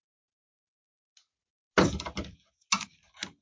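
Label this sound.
microphone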